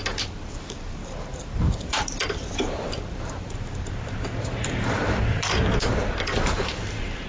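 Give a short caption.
Light metallic clicks and clinks at irregular intervals as a threaded bolt and a large washer are handled and set into a bench vise.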